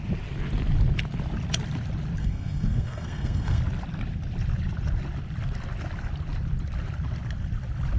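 Wind rumbling on an action-camera microphone, with water lapping around a wading angler. Two light clicks come about one and one and a half seconds in.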